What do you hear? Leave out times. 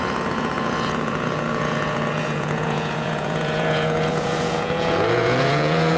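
Radio-controlled model airplane's small fuel-burning engine buzzing at high throttle.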